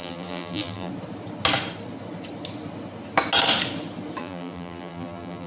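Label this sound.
spoon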